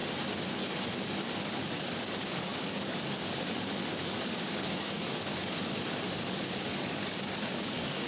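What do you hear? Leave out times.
River water pouring over a concrete weir: a steady, continuous rushing of falling water.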